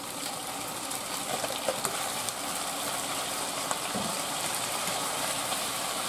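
Browned chicken pieces sizzling steadily in hot olive oil and butter in a skillet, with a few light clicks about one and a half seconds in.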